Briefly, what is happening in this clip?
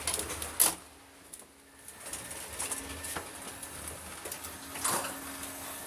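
Passenger train carriage interior: a steady low hum with knocks and rattles.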